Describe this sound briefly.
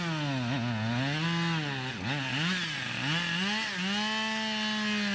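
Two-stroke chainsaw cutting into ice, its engine speed rising and falling over and over as the bar bites and frees.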